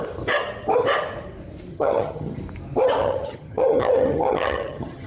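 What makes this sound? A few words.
dog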